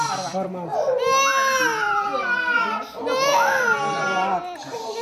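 A small child crying loudly in long wails, each cry drawn out for a second or two and falling in pitch, with short breaks for breath between them, while its foot is held and taped.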